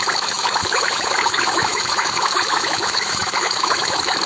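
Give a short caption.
Aquarium air bubbler: a steady, even wash of bubbling water with a fine continuous crackle of small bubbles.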